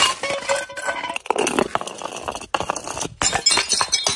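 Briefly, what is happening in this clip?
Glass bottles and jars tumbling down stone steps and shattering: repeated clinks, knocks and crashes of breaking glass with scattering shards. Several separate breaks come one after another, with short pauses between them.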